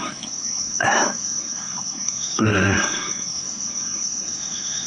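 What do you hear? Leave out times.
Insects trilling on one steady high note.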